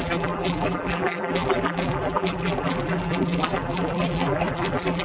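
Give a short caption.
Fowler steam tank locomotive running, heard from its cab: a steady hiss of steam over the noise of the moving engine and its wheels on the rails.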